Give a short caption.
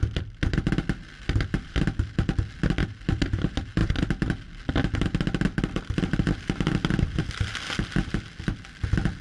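Fireworks display.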